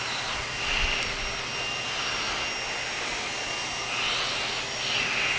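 Cordless Henry canister vacuum running on straight suction, its plain floor head with no brush roller being pushed back and forth over carpet: a steady motor whine that swells a little with some of the strokes.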